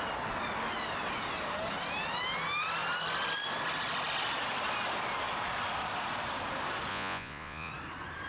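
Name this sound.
siren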